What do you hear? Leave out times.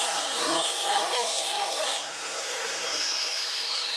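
Angle grinder grinding sheet steel, a steady gritty grinding noise under a motor whine that falls in pitch as the disc bites into the metal and rises again as it frees up, several times over.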